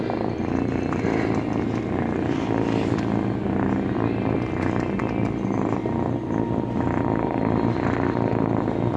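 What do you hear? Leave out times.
Eight-week-old teething kitten purring steadily, heard close up, while it chews and mouths a fleece baby blanket, with soft scratchy rustles from the fabric.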